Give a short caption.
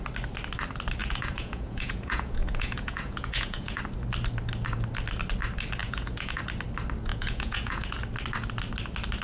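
Continuous typing on a Polaris 60% custom mechanical keyboard with lubed 8008 Ink-housing switches fitted with Raed stems, a POM full plate, case foam and GMK keycaps.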